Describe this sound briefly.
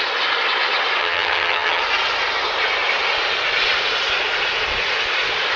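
Steam locomotive 34092 City of Wells, an unrebuilt Bulleid West Country Class pacific, working hard uphill with a train: a steady roar of exhaust.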